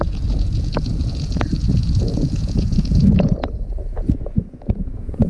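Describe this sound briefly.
Seawater heard through a submerged camera: a dense, muffled low rumble with many scattered clicks and ticks.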